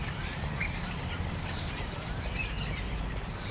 Starlings on Winter evenings in a tree at St. Mary's Butts, Reading, UK - Roosting Starlings
I had noticed on several trips into town that of an evening a certain tree fills with roosting Starlings. The noise is quite amazing of these tiny birds, all gathering in the tree together. In Winter their collected voices offer a sonic brightness to countenance the dismal grey and early darkness of the evenings. To make this recording I stood underneath the tree, very still, listening to the birds congregating in this spot. You can hear also the buses that run past the church yard where the tree stands, and pedestrians walking on the paths that flank it. Recorded with the on board microphones of the EDIROL R-09.